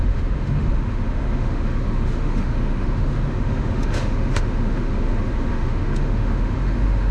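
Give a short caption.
A car being driven along a road: a steady low rumble of engine and tyres, with a few sharp clicks scattered through it.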